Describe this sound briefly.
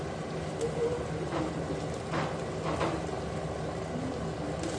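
A pot of mushrooms and chicken cooking on the stove, stirred with a spoon.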